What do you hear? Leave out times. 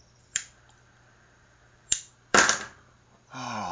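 Handling sounds of a glass bong and a lighter being set up on a desk.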